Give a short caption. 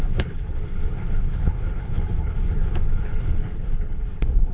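Steady low rumble and hum of the Sunrise Express sleeper car (285 series) heard inside a small compartment.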